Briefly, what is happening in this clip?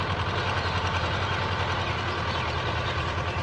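Belarus 510 tractor's diesel engine running steadily with a low, even throb while hauling a heavily loaded trolley.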